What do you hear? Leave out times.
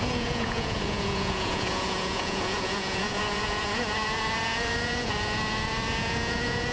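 A KZ2 shifter kart's 125cc two-stroke engine heard onboard at race pace.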